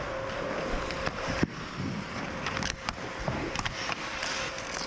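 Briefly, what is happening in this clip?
Ice hockey play close up: skate blades scraping and carving the ice, with several sharp clacks of sticks and puck, over a steady hum.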